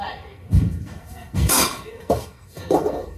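A thrown metal blade hits a wooden target board, giving sharp knocks: one about half a second in, a louder one just under one and a half seconds in, and a lighter one soon after.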